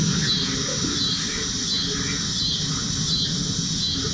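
Outdoor ambience of insects chirring steadily, with faint bird calls now and then.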